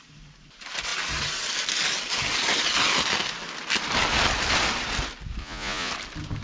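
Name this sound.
plastic sheeting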